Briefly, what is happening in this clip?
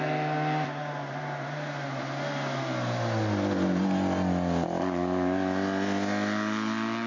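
Tuned Fiat 500 hillclimb racing car's engine revving hard, its pitch climbing through the gears and dropping back on the lift-off and braking for the bends.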